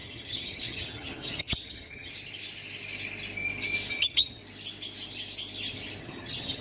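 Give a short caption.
Fischer's lovebird chirping: a busy run of high-pitched chirps and quick trills, broken by a few sharp clicks, over a faint steady low hum.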